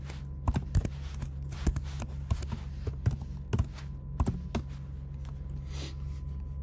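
Computer keyboard keystrokes: irregular clicks as a password is typed, stopping about four and a half seconds in, over a steady low hum.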